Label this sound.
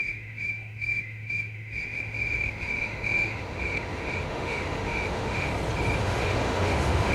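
cricket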